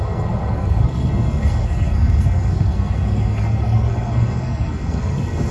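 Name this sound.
train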